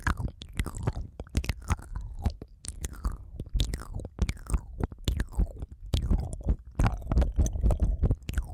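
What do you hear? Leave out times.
Wet mouth sounds made with the lips right on a Tascam DR-40X recorder's microphones: a dense run of sharp lip smacks, tongue clicks and licking over a low rumble.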